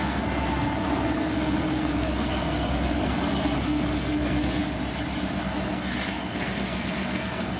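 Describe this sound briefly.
A double-stack intermodal freight train rolls past, its wheels clattering on the rails and squealing at times.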